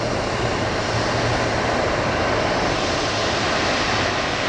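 Condor Boeing 757-300's twin jet engines running at taxi power as the airliner rolls past, a steady even roar with a faint low hum underneath.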